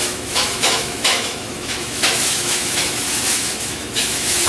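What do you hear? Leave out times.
Plastic wrapping crinkling and rustling as a large appliance is lifted out of its cardboard box and unwrapped, with cardboard scraping and small knocks.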